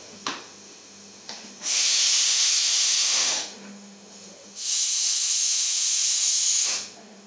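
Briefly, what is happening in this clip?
Stovetop pressure cooker letting off steam.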